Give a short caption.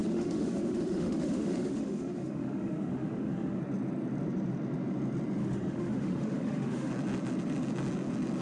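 Steady, loud engine and airflow noise of a jet airliner in flight, heard inside the cabin by the window.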